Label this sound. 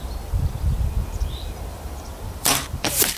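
air rifle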